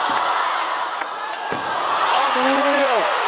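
Table tennis ball struck back and forth in a fast rally, a string of sharp clicks from bats and table over steady crowd noise. About halfway through the clicks stop and a single long shout rises and falls as the point is won.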